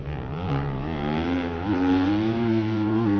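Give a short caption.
Yamaha four-stroke single-cylinder motocross bike being ridden hard, its engine revving up and dropping off again and again through turns and jumps.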